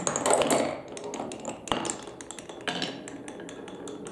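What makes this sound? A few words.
marble run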